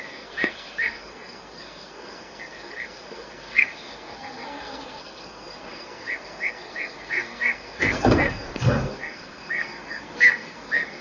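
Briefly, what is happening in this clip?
A steady, pulsing insect trill, with many short high chirps over it and scattered light clicks and knocks.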